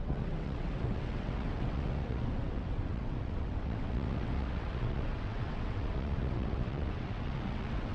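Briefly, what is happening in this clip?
Horseshoe Falls at Niagara, the plunging water heard up close at its base: a loud, steady rushing roar.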